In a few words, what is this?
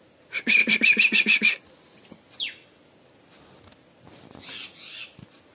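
animal call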